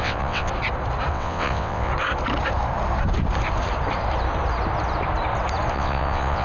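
A cocker spaniel gives a short falling whine right at the start, with low wind rumble on the microphone throughout and a loud thump just before three and a half seconds in.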